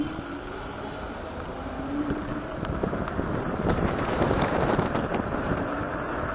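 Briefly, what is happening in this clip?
Wind rushing over the microphone with road and traffic noise during a ride on a Kaabo Wolf Warrior 11 electric scooter.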